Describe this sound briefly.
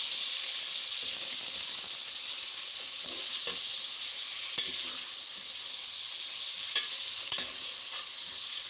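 Raw chicken pieces sizzling in hot oil with fried onions and ginger-garlic paste in a metal pot, stirred with a steel ladle.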